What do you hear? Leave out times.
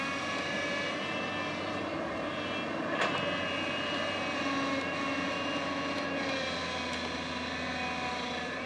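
JCB crawler excavator's diesel engine running under working load, with a whine that rises and falls as the boom and bucket move, and a few sharp knocks.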